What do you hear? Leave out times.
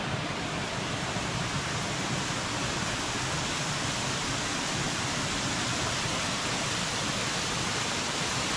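Small waterfall splashing down over boulders into a shallow pool.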